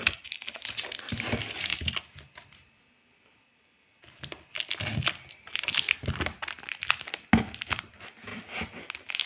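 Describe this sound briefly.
Plastic courier packaging crinkling and tearing as it is crumpled and pulled off a cardboard box by hand, in irregular bouts with short pauses.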